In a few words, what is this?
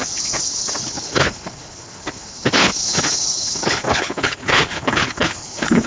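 wood slats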